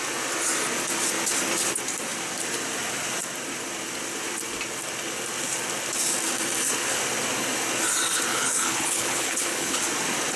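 Wooden spoon scraping and digging into melon shaved ice in a plastic cup: a steady rasping scrape with scattered crisp clicks and crunches. It cuts off abruptly near the end.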